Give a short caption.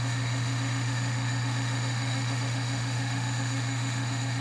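Metal lathe running steadily while a high-speed steel tool takes a turning cut along a 12L14 leaded steel bar: a steady low hum from the lathe's motor and drive.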